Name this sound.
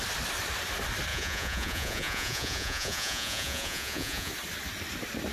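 wind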